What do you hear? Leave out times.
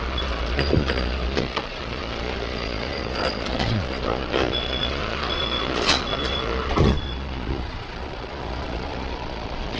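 Truck loading-yard noise: a diesel engine running steadily at idle.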